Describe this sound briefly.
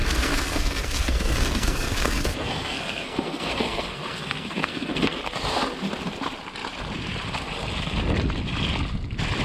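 Mountain bike descending a leaf-covered dirt trail: tyres rolling and crackling through dry leaves and the bike rattling over rough ground, with wind buffeting the action-camera microphone.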